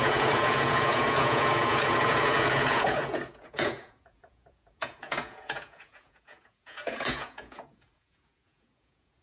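Electric sewing machine stitching steadily at a constant speed for about three and a half seconds, then stopping. A sharp click follows, then a few lighter clicks and rustles as the fabric is pulled out from under the presser foot.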